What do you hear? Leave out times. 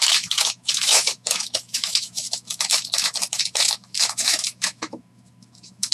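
Foil trading-card pack being torn open and crinkled by hand: a run of short crackling tears.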